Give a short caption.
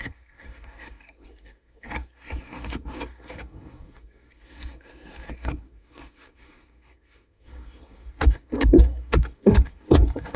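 A metal blade scraping and chipping at a hard clay earth wall in many short strokes, lighter through most of the stretch.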